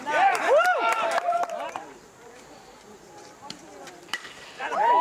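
Shouting voices, then a single sharp ping of a bat hitting a pitched baseball about four seconds in, followed at once by louder shouts and cheering with one long held yell.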